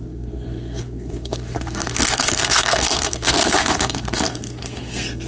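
Foil wrapper of a 2021 Upper Deck AEW trading-card pack being torn open by hand, a dense crackling and tearing from about one and a half seconds in that lasts around two and a half seconds.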